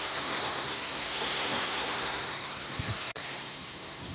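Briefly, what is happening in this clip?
Wind noise on the microphone over lapping lake waves.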